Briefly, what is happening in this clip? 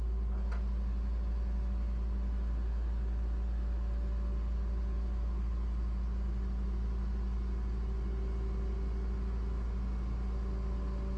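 Rollback tow truck's engine running with the bed's hydraulics engaged.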